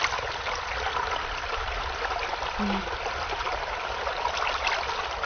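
Steady rushing hiss of trickling water, with a few light clicks as eggs are picked up and handled.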